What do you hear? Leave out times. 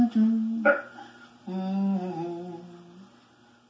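A Muppet character's voice humming a cheerful tune in short notes and phrases, with brief pauses between them. It is heard through a TV speaker.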